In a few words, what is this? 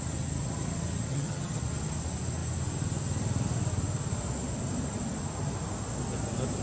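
engine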